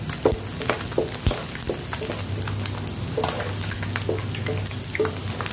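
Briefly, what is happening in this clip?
Chopped garlic sizzling and crackling in hot oil in a non-stick pan alongside pieces of boiled egg white, with occasional short knocks from a wooden spatula stirring the pan.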